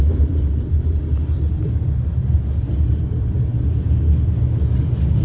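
Steady low rumble of a Herzog ballast train's hopper cars rolling past a grade crossing, muffled as heard from inside a car.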